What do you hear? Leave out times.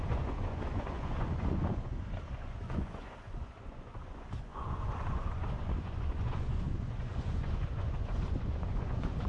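Mountain bike rattling and knocking steadily as it rides down a rough, rocky trail strewn with dry leaves, with tyres crunching over the ground and wind rushing on the microphone.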